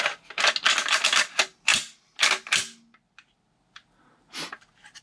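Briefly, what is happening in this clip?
WE G18c airsoft pistol slide being fitted back onto its frame.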